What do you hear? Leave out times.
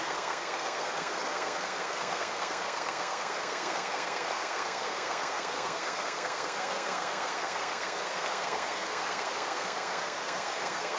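Shallow stream water running steadily over rocks, an even rushing with no breaks.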